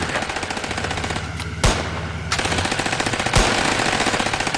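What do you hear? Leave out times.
Rapid automatic gunfire, a fast continuous rattle, with several louder single shots cracking out over it.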